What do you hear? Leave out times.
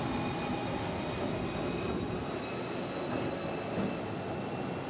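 Electric locomotive hauling a train of passenger coaches past at close range: a steady rumble of wheels on rail, with faint high whining tones above it.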